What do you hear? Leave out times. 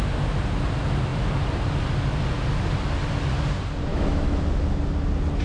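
Steady rumble and hiss of the M/V Northern Adventure ferry under way, heard on board, with a low steady hum.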